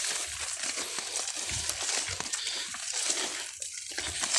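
Young corn leaves rustling and crinkling as they brush against someone walking through the rows, with a few soft, dull thuds of steps.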